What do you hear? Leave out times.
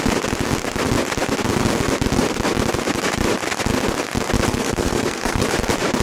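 Strings of firecrackers going off in a dense, unbroken crackle of rapid bangs that stays equally loud throughout.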